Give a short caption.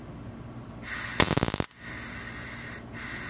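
Wire-feed welder stitch-welding a sheet-metal patch panel into a truck's engine bay.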